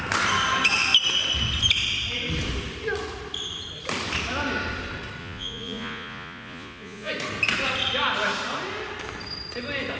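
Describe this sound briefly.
Badminton rallies on several courts in a gym: repeated sharp racket hits on shuttlecocks, short shoe squeaks on the wooden floor, and players' voices.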